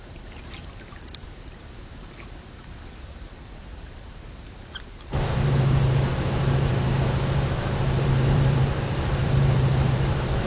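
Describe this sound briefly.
Sea water lapping at the surface with a few small splashes.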